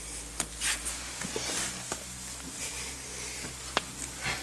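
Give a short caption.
Scattered clicks and short rustles of a handheld camera being moved and handled.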